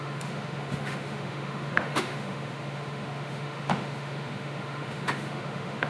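Stainless-steel bench scraper chopping through pizza dough and knocking on the work board: irregular sharp taps, about one a second, over a steady low hum.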